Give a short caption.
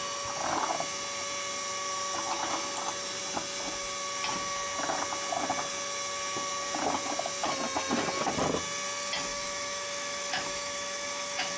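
Threaded steel pipe nipples being unscrewed from a water heater tank top with a pipe wrench: scattered metal clinks, scrapes and ratcheting thread noise, over a steady mechanical hum.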